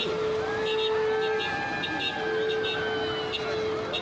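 Background voices of people talking, over a steady hum that breaks off briefly in the middle.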